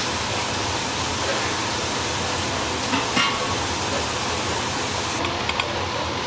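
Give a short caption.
A large kitchen knife cutting through grilled eel and knocking a few times on a wooden cutting board, over a steady rushing kitchen noise.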